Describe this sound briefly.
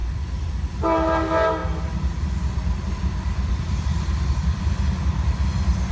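Freight train led by diesel locomotives approaching and rolling by on a sharp curve.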